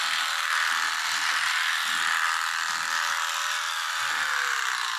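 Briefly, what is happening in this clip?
Handheld electric clipper running steadily as it clips the hair of a cow's tail switch.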